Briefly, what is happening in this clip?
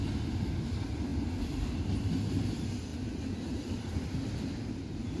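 Double-stack intermodal container freight train rolling past at close range: a steady heavy rumble of the well cars on the rails, with short high wheel squeals now and then.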